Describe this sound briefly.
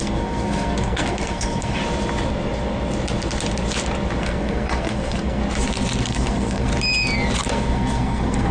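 Plastic piping bags crinkling and rustling as meringue is loaded into them and the bags are twisted, with scattered light clicks and taps.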